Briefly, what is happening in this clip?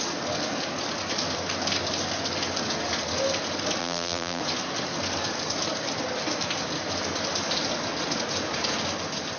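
Hailstones and rain pelting corrugated metal roofs in a heavy hailstorm: a dense, steady clatter of many sharp ticks over a hiss.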